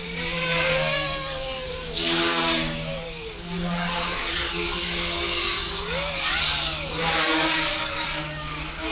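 Small electric RC helicopter in flight, its motor and rotor whine rising and falling in pitch as the throttle changes, with two louder rushing swells about two and seven seconds in as the rotor works harder or passes close.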